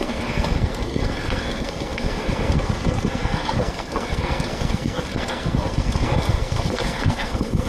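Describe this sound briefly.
Mountain bike rolling along dirt singletrack: tyres on the trail, with the chain and frame knocking and rattling over bumps.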